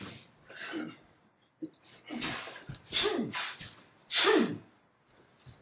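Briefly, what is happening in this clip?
Goju-ryu karateka exhaling forcefully in time with their kata techniques: a series of short, sharp huffs, several of them voiced grunts that drop in pitch.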